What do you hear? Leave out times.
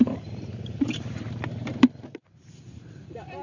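Small motorcycle engine idling with a steady low hum and a few light knocks.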